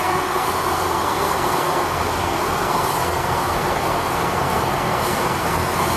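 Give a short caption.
An MTR M-Train metro car heard from inside the carriage as it runs through a tunnel: a loud, steady rumble of wheels on rail with a sustained high squeal from the wheels.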